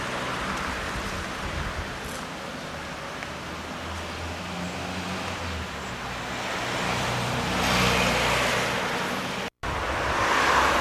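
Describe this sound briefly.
Street traffic.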